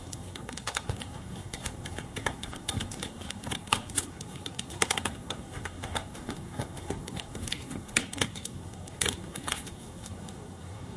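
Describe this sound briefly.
Small Phillips screwdriver backing out tiny laptop hinge screws: irregular light clicks and taps of the driver and hands on the metal and plastic chassis.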